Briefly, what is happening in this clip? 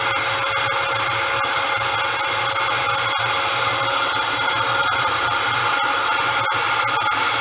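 Embossing heat tool running steadily, a constant blowing whir with a thin high whine, held under a card to melt clear and silver embossing powder.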